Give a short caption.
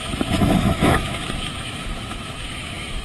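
Cross-country skis sliding in groomed classic tracks.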